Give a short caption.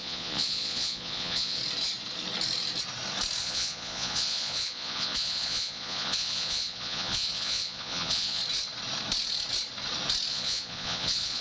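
Automatic bandsaw blade sharpening machine grinding the teeth of a band saw blade, the abrasive wheel dipping into each gullet in turn as the feed pawl steps the blade along one tooth at a time. It makes a steady grinding hiss broken into an even, repeating rhythm of strokes.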